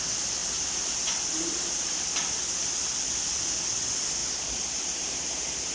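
A steady, even hiss with no distinct events, and two faint clicks about one and two seconds in.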